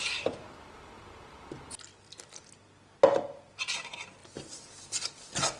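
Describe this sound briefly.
A metal fork mixing flour and water into a crumbly dough in a mixing bowl, with quick scrapes and clicks against the bowl.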